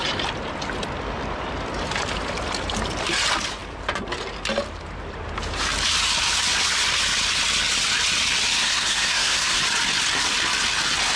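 Gold-panning gear worked in a shallow stream: gravel scraping and a few sharp knocks of stones against the metal sieve and pan. About five and a half seconds in, a steady rush of water pouring through the perforated sieve into the gold pan, lasting several seconds before it stops.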